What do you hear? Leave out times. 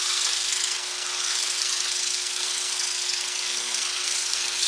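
Electric car polisher with a coarse 50-grit diamond pad.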